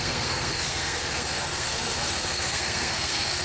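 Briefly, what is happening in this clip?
Sawmill band saw running with a steady low drone from its belt drive, and a high hiss as the blade rips lengthwise through a mahogany log.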